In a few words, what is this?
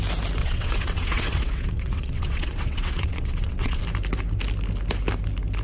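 plastic bag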